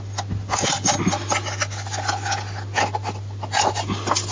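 Hard plastic parts of an opened watering timer being handled and lifted apart: a few light clicks and scrapes of plastic on plastic, about a second in, again at about three seconds and just before four seconds.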